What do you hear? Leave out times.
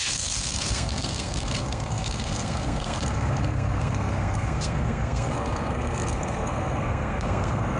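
Dry grain being poured and spread by hand into a cardboard toy trailer.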